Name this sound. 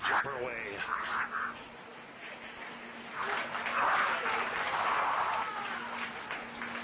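voices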